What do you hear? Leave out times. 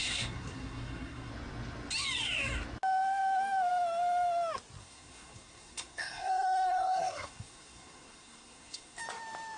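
Young kittens meowing over and over.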